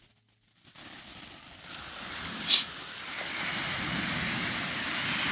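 Sea waves breaking on the shore below, the surf building louder from about one and a half seconds in and holding strong near the end. A brief sharp noise cuts through about two and a half seconds in.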